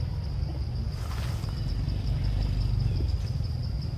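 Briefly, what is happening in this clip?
Forest insects trilling in a steady high drone over a low constant rumble.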